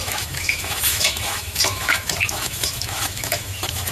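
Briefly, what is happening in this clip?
Peeled bamboo shoot being cut into chunks with a knife, the pieces dropping into a steel bowl of water: scattered small clicks and watery plops.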